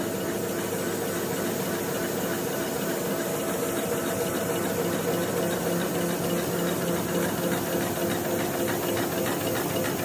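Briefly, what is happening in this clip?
Automatic 300x300 table napkin paper folding machine running.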